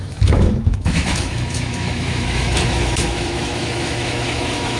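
A loud thump about half a second in, then a steady low mechanical hum with a sharp click midway.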